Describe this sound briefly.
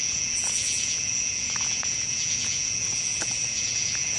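Crickets and other night insects chirring steadily in a dense chorus, with a few sharp clicks.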